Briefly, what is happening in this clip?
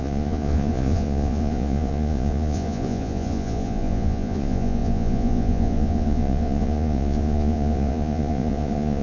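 A car being driven at steady city speed, heard from inside the cabin: a continuous low rumble of engine and tyre noise that holds even throughout.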